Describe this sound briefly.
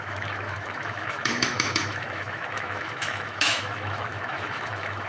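Rice cooking in chicken stock in a metal pot, the liquid bubbling steadily.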